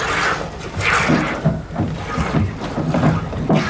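Goats being hand-milked: squirts of milk hissing into a plastic bucket, coming in short bursts about once a second, with a short cry near the end.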